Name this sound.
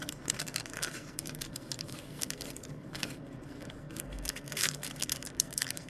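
card wrapper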